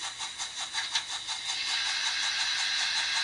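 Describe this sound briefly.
Märklin H0 model steam locomotive's sound decoder playing a steady, rhythmic steam chuff as the locomotive runs under load.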